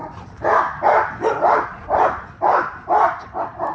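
An American bully dog barking over and over, about two to three short barks a second: excited play barking at its owner to get him to play with a rope toy.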